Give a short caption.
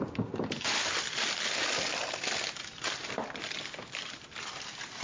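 Plastic produce bags rustling and crinkling as vegetables are handled in a refrigerator vegetable drawer.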